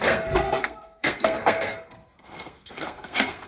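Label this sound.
hubcaps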